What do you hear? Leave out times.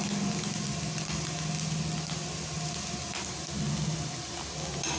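Fish-roe poriyal frying in a nonstick kadai, sizzling softly while a steel spoon stirs and scrapes through it. The spoon clicks now and then against the pan.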